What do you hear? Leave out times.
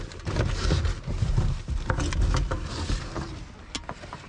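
Rubbish being rummaged through by hand in a plastic wheelie bin: plastic bags, paper and cardboard rustling and crinkling, with frequent knocks and clicks against the bin. Bursts of low rumble come and go throughout.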